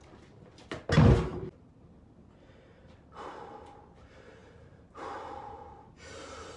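Pair of steel farmer's walk implements, about 230 lb each, set down on a concrete floor with one heavy thud about a second in. Then three hard breaths from the lifter as he rests bent over them.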